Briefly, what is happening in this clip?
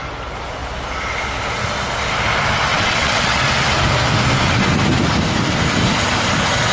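A passing road vehicle.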